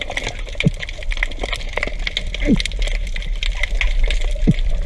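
Underwater sound heard by an underwater camera: dense irregular crackling clicks over a steady low rumble, with two short falling tones about midway and near the end.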